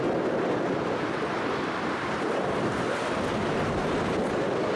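Boeing 747's four jet engines heard from afar as a steady rushing noise while the jet rolls along the runway.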